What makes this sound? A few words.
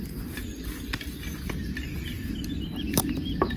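spoon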